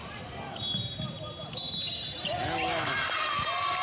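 Basketball bouncing on a hardwood gym floor during play, with high-pitched sneaker squeaks in the middle of the stretch.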